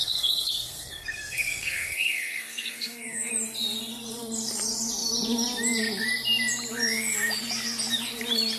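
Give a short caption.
Birds chirping and singing.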